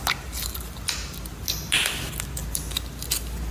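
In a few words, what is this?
slime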